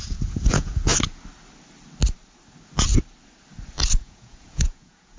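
Paper pages of a printed manual being handled and lifted: a series of short, sharp crackles and taps at irregular intervals.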